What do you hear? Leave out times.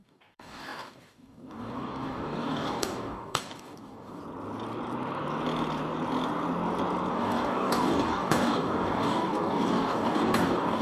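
Hand hammer striking hot steel on an anvil: a few scattered blows over a steady rushing background noise.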